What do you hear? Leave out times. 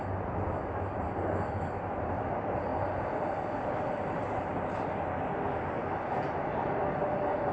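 Toronto Rocket subway train running through the tunnel, heard from inside the car: a steady rumble of wheels on rail and running gear, with faint ticks from the track.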